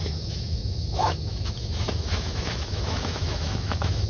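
Steady high insect chirring over a low rumble, with soft rustling and cord sounds from a nylon stuff sack being cinched shut by its drawstring.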